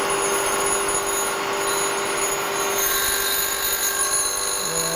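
Bridgeport mill spindle running a slitting saw that is fed by hand into an aluminum part, cutting a narrow slot. It gives a steady machine hum and whine with a few constant tones.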